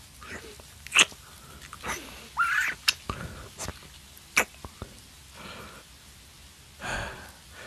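Close-mic mouth and breath sounds from a man: a few sharp kiss-like lip smacks, a short rising hum about two and a half seconds in, and a soft breath near the end.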